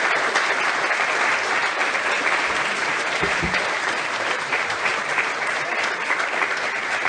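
Audience applauding: dense, steady clapping from many people.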